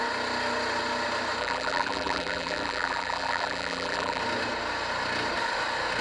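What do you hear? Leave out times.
Power cutting tool with an abrasive wheel cutting through the steel exhaust pipe, giving a loud, steady whine.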